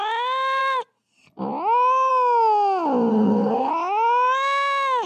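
A cat yowling in long, drawn-out meows. One call ends about half a second in. After a short pause a longer one follows that dips in pitch in the middle, rises again and cuts off near the end.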